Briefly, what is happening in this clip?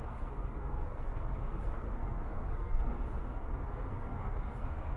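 Steady road noise heard inside a car cabin at highway speed: tyres on wet pavement and the car's own running, with a strong deep rumble.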